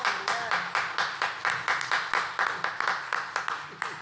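Hands clapping in applause, a steady run of about four claps a second that stops shortly before the end.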